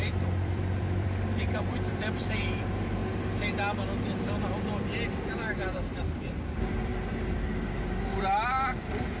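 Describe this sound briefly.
Truck engine droning steadily, heard from inside the cab while driving, with road and tyre noise. A wavering voice-like sound comes and goes over it a few times.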